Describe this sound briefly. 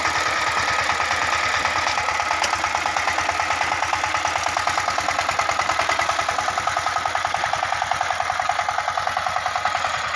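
Single-cylinder diesel engine of a walk-behind power tiller starting.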